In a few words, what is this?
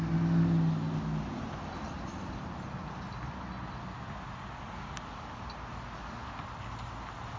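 car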